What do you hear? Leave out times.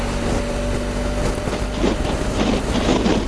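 BMW R 1250 GS Adventure boxer-twin motorcycle running at a steady cruise, heard through the rider's helmet microphone under wind and road noise.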